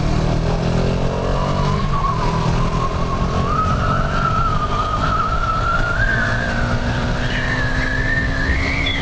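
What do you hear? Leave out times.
Motorcycle accelerating hard from a low speed to over 100 km/h, its engine note climbing steadily in pitch. Heavy wind noise rushes over the microphone, louder than the engine.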